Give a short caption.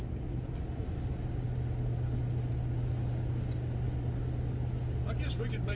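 Steady low drone of a car's engine and tyres heard from inside the cabin while cruising along a two-lane road, an even hum with no change in speed.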